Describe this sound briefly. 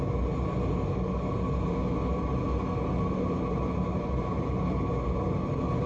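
Big propane torch burning with its flame turned up high.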